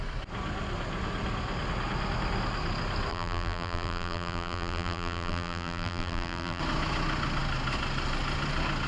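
Engine of a small flatbed truck running steadily at low speed as it manoeuvres close by, with a brief break under half a second in.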